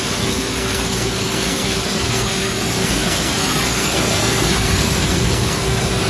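Automatic tunnel car wash running: a steady rushing noise of spray and air, with a constant motor hum under it.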